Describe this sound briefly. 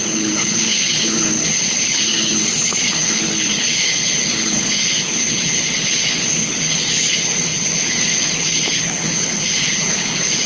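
Night insect chorus of crickets and katydids: a steady, unbroken high-pitched trill, with a rhythmic pulsing chirp repeating beneath it.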